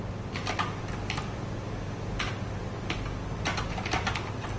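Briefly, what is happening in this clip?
Typing on a computer keyboard: quick irregular runs of keystroke clicks with short pauses between them.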